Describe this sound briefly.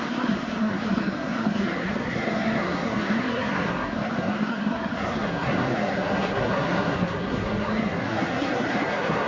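Articulated trams, Tatra KT4D cars among them, running past close by on street track: a steady, loud rumble of wheels on rail and traction equipment.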